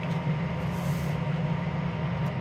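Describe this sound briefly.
Steady low hum in the room throughout, with a few soft paper rustles as coloring book pages are turned.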